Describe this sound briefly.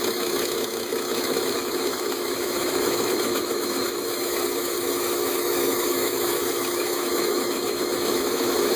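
Cordless drill spinning a sanding pad against the inside of a natural-edge bowl turning on a wood lathe: a steady motor hum with a sanding hiss over it. The green bowl is warping badly, which makes the pad bounce.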